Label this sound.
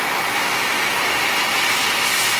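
hot air station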